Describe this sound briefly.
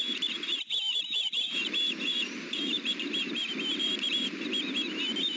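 Three young ospreys food-begging: a rapid, unbroken string of short, high chirping calls, over a steady low rumbling noise.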